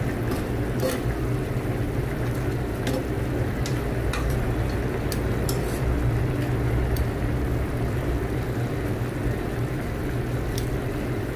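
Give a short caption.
Chicken adobo simmering in its soy sauce and vinegar braising liquid: a steady bubbling with scattered small pops as the sauce cooks down.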